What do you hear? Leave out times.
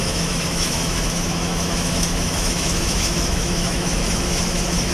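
Bus engine and tyre noise at highway cruising speed, heard from inside the bus's cabin: a steady low engine hum over even road rumble.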